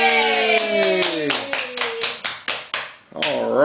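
A voice holds one long cheer that falls in pitch, then hand clapping at about five claps a second, celebrating the birthday candles being blown out. A voice starts speaking just before the end.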